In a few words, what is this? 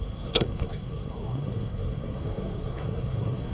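ambience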